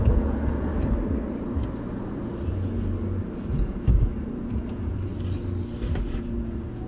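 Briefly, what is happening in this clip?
A low steady hum inside a car, with a few knocks as a wooden transfer board is handled against the seat and console.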